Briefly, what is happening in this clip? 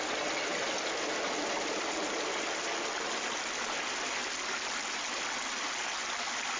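Small stream running right at the microphone: a steady, close rush of water.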